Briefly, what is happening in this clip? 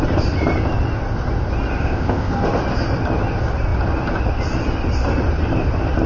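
Electric commuter train running along the tracks, heard from inside the front car.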